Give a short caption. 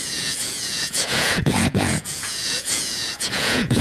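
Two beatboxers performing together into handheld microphones, amplified through a PA. A fast run of mouth-made kick and snare clicks is mixed with wobbling vocal bass and warbling higher tones.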